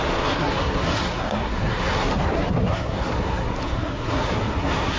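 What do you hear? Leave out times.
Wind buffeting a camera microphone over the rush and splash of water along a Laser sailing dinghy's hull while under sail.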